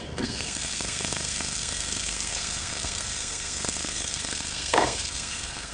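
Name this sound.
spray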